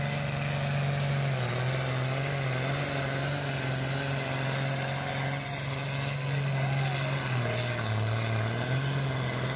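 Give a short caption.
Loud engine of a pulling tractor running hard.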